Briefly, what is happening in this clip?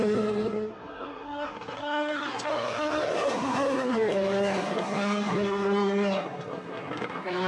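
Ford Fiesta WRC rally car's turbocharged 1.6-litre four-cylinder engine at full throttle in several passes, its note climbing and dropping again and again with gear changes.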